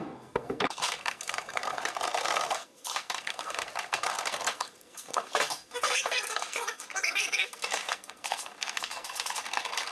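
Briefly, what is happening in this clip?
Electric heater's plastic housing being taken apart by hand: a dense run of clicks, rattles and clatter as screws come out and the back cover is lifted off.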